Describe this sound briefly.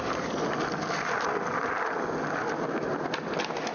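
Skateboard wheels rolling on concrete sidewalk.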